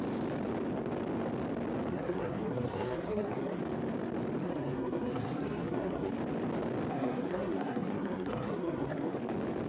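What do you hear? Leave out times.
Motorcycle engine running at a steady cruise, with wind rushing over the microphone.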